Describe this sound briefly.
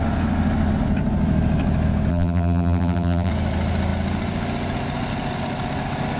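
Caterpillar 988 wheel loader's diesel engine running steadily as the loader works in shallow water.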